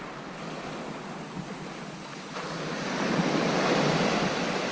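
Sea surf breaking and washing on the beach, with some wind on the microphone; the wash swells about three seconds in.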